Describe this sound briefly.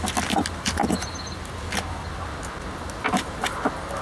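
Plastic vacuum pack of sausages being handled and torn open.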